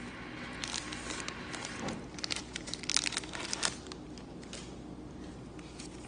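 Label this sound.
card pack wrapper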